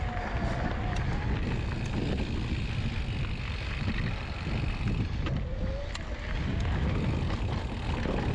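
Mountain bike riding over a dirt trail: wind buffeting the microphone and tyres rumbling over dirt and small rocks, with a few sharp clicks and rattles from the bike.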